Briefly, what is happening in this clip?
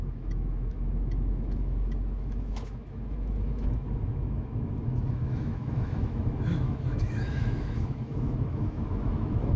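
Road noise inside a moving car's cabin: a steady low rumble of engine and tyres.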